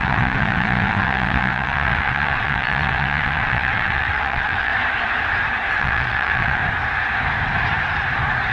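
A large mixed flock of greater white-fronted geese and bean geese calling all at once: a dense, unbroken chorus of overlapping honks and yelps over a steady low rumble.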